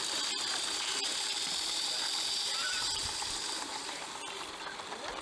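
Roundhouse Millie 32 mm gauge live-steam locomotive running with a steady steam hiss, which fades after about four seconds.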